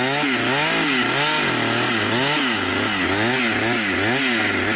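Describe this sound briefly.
Stihl MS 881 two-stroke chainsaw running near full throttle while cutting through mahogany. The engine pitch sags and recovers again and again as the chain bogs under load in the cut.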